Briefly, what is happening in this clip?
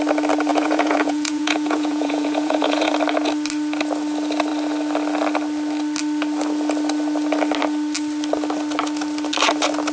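Light metallic clicks and taps of a screwdriver working the steel screws out of a carburetor float chamber, with the screws set down one by one on a metal workbench.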